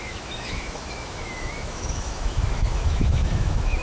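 Small birds chirping with short calls and gliding whistles in a quiet park. From about halfway through, irregular low muffled thumps on the phone's microphone become the loudest sound.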